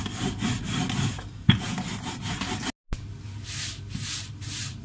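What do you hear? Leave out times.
Wooden rolling pin rolling out dough on a floured stone countertop: irregular rubbing and knocking of wood on stone, with hands patting and moving the dough.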